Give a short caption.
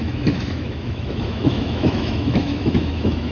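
Egyptian Railways passenger coaches rolling past on steel rails, wheels clacking sharply and repeatedly over the rail joints over a continuous rumble.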